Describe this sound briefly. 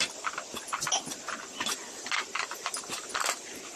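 A metal spoon knocking and scraping against aluminium idli plates as batter is spooned into the moulds: a string of irregular light clinks and taps.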